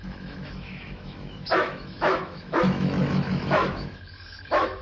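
Dog barking in short, sharp barks, about six, starting about one and a half seconds in, the later ones about half a second apart. Under the first barks a low steady motorcycle engine runs, and it stops about two thirds of the way through.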